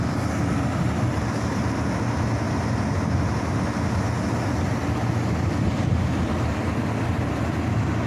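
Kobelco SK380XD LC crawler excavator's diesel engine running steadily under load while the machine tracks up onto a lowbed trailer.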